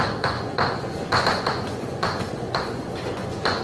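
Chalk writing on a blackboard: about a dozen sharp, irregular taps as the chalk strikes the board, each with a brief high ring.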